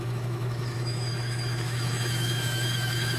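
A small motor running steadily with a whirring sound: a low hum under several steady high-pitched whines and a hiss, fading in at the start.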